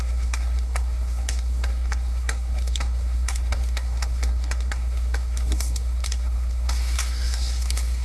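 Stylus tapping and clicking on a tablet screen while handwriting, a few sharp irregular clicks a second, over a steady low hum.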